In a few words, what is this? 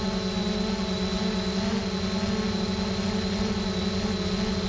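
drone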